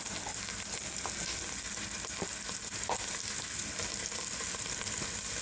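Mole paste frying in hot oil in a saucepan: a steady sizzle with scattered small pops and clicks.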